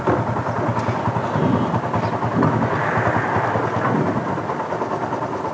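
Motorcycle engine idling faintly and steadily while it is checked for exhaust emissions.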